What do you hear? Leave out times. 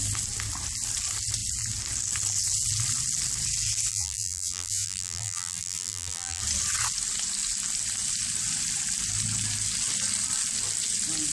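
Chopped onion and green beans sizzling in hot oil in a black kadai, a steady hiss with the occasional scrape and click of a metal ladle stirring in the pan.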